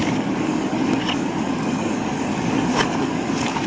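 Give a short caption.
Diesel engine of a JCB 3DX backhoe loader running steadily as the machine drives, with a few short sharp clanks.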